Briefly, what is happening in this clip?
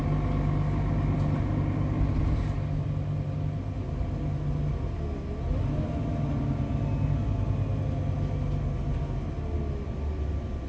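Mercedes-Benz Citaro G articulated bus heard from inside the passenger cabin while riding: the diesel engine and drivetrain run steadily.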